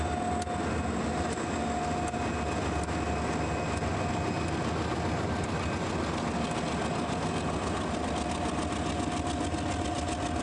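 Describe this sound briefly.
Several Norfolk Southern diesel-electric locomotives, ex-Conrail EMD SD40-2s and a GE C40-9W, passing slowly at close range, their engines running steadily with a steady whine on top.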